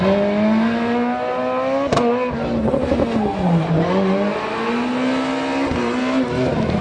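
Rally car engine revving hard through a tight course, its pitch repeatedly climbing and then dropping as the driver shifts and lifts for the turns. There is one sharp crack about two seconds in.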